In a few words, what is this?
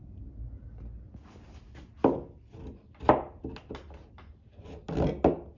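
fin handling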